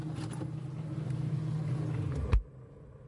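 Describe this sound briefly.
Steady low hum of an open refrigerator while a plastic ice tray is handled, with a few short scrapes and knocks. The fridge door shuts with a thud.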